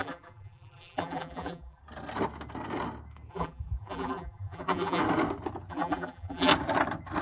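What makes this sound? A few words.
milk crate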